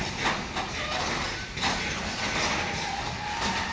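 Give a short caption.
Freight train of tank and container wagons rolling past, its wheels clacking over rail joints in a steady run of knocks over a low rumble.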